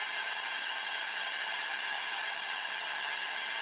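Handheld craft heat tool running, blowing hot air over a journal page: a steady rush of air with a constant motor whine.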